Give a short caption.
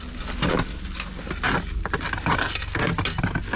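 Crampon points scraping and clicking on granite and ice, with metal climbing hardware jangling, as a climber moves down rock.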